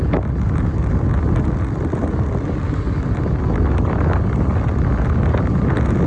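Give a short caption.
Loud, steady wind buffeting the microphone, a dense low rumble with no let-up.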